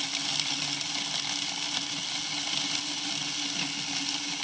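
Small electric mini food processor running steadily, its blade grinding almonds into a fine powder: an even motor hum under the hiss of the ground nuts.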